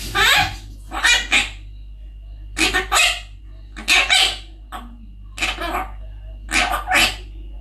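Blue Quaker parrot (monk parakeet) talking in a string of short, mimicked phrases such as 'Are you good boy?' and 'Are you hungry?', one about every second.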